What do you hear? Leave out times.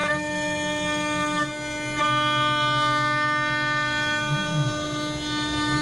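CNC router spindle whining steadily while its bit cuts through walnut on an adaptive clearing toolpath, the whine dipping briefly a few times as the cut changes.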